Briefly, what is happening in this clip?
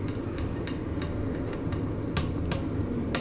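Plastic spatula clicking and tapping against a metal tray while grainy kalakand mixture is pressed flat in it.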